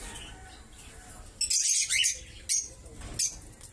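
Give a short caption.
Caged budgerigars chirping: many short, sharp, high calls scattered throughout.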